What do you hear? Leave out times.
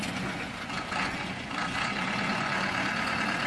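Light dump truck's engine running while the truck dumps a load of soil.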